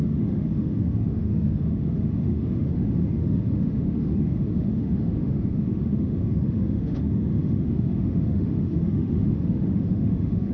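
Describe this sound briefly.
Steady low rumble of jet engine and airflow noise heard inside the cabin of a Boeing 737-900 in flight, with its CFM56-7B turbofans running.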